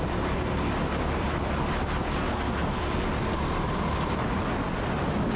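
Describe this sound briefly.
Rental go-kart engine running hard under load at lap speed, heard from on board the kart, its pitch wavering only slightly through the corners over a steady rush of wind and road noise.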